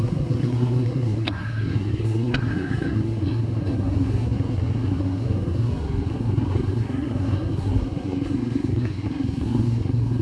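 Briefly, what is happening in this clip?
ATV engine running with a steady low drone.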